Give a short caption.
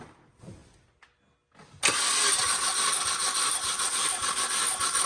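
A couple of faint knocks.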